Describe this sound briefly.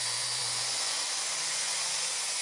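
Angle grinder clamped in a bench vise, running a sanding disc against a wooden knife handle: a steady motor whir under the hiss of grit on wood, its tone wavering.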